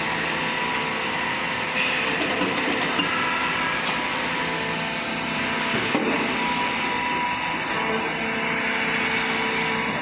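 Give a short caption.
Injection moulding machine running with its cable tie mould clamped shut: a steady machine hum and factory noise, with a few scattered sharp knocks.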